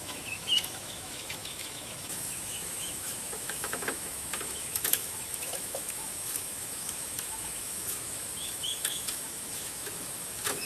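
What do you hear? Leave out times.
Rural outdoor ambience: insects keep up a steady high-pitched drone, over scattered knocks, clicks and rustling handling sounds.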